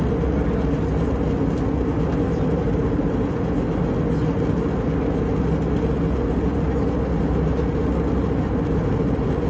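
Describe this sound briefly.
Airliner cabin noise in flight: a steady, unbroken drone of engines and airflow heard from inside the cabin.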